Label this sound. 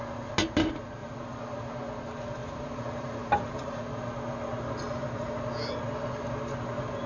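machine hum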